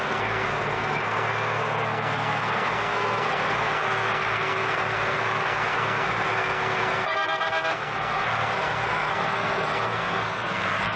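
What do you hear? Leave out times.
Two Massey Ferguson diesel tractors running steadily under heavy load as they pull a loaded sugarcane trolley.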